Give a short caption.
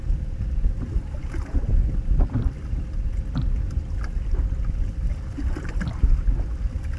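Wind buffeting an action camera's microphone on an open boat, a steady low rumble, with scattered small knocks and taps over it.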